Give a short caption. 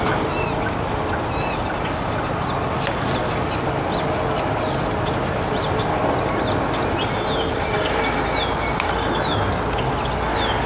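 Outdoor woodland ambience: birds chirping repeatedly over a steady background hiss, with two sharp clicks.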